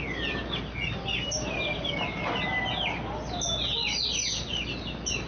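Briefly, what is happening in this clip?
Chickens clucking and small birds chirping in many short, quick calls scattered throughout.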